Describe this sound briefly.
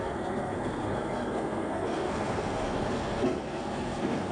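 Diesel engines of crawler sideboom tractors running steadily while they hold and lift a derailed hopper car.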